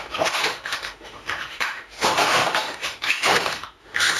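Cardboard packaging of a Hairdorables doll box being pulled open and its paperboard insert drawn out: rustling and scraping of cardboard in several bursts.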